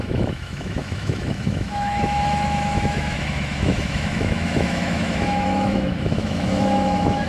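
Land Rover Discovery 1's V8 engine working at low revs, its note rising and falling as the truck crawls through a deep off-road rut. A steady high beeping tone sounds on and off over it, once for over a second.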